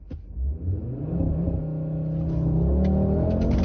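2022 Audi RS3's 400 hp turbocharged 2.5-litre five-cylinder engine pulling hard from a launch-control start, heard inside the cabin. The engine note climbs and grows steadily louder, with a few sharp cracks near the end.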